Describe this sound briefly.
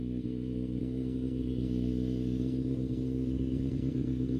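Kawasaki Z900's inline-four with an SC Project exhaust, cold-started.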